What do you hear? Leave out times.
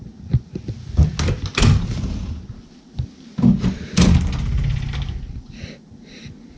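A sliding closet door in a Japanese-style room is opened.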